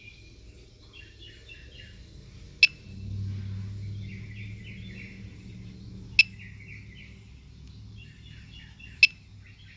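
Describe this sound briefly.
Songbirds chirping and calling, with several sharp clicks standing out above them.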